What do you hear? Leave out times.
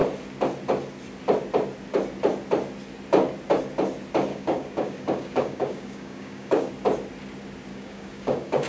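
A pen writing out a calculation: a string of short, irregular taps and clicks in quick clusters with brief pauses, over a steady low electrical hum.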